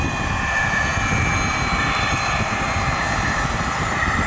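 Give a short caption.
Gulfstream G200 business jet taxiing, its two Pratt & Whitney Canada PW306A turbofans running steadily at low taxi power: a continuous jet whine over a rumble.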